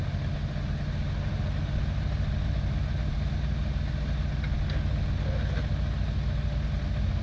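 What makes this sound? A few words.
excavator engine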